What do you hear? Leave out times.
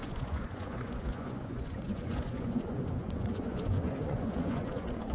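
Skis sliding and hissing over soft fresh snow.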